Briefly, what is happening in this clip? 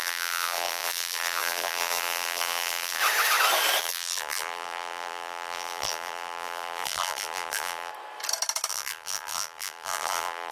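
An oxy gas cutting torch hisses steadily as it cuts through a steel conveyor roller's end plate around the broken shaft.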